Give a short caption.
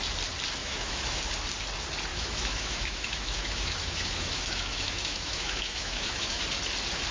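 Heavy rain falling steadily on a tiled roof and dripping thickly off the gutter edge, a dense even hiss full of drop patter.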